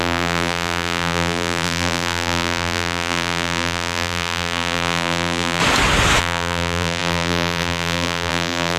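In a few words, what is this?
ocean waves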